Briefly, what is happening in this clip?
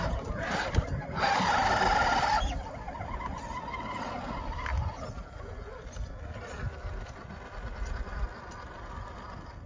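Scale RC rock crawlers' electric motors and geartrains whining as the trucks climb a dirt and rock slope.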